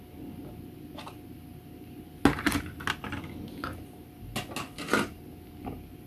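Scattered sharp clicks and taps of hard plastic model kit parts and hobby tools being handled on a workbench, in two short clusters about two and four and a half seconds in.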